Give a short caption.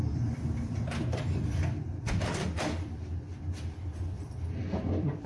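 Kitchen handling sounds: a few sharp knocks and clacks of things being moved and set down.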